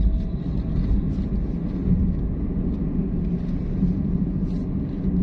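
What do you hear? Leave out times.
Steady low rumble of a vehicle on the move: engine and road noise.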